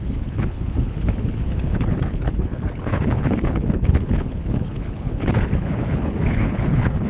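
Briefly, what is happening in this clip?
Mountain bike descending a rough dirt trail at speed: wind buffeting a helmet-mounted camera over tyre noise, with a constant stream of knocks and rattles from the bike over the rough ground.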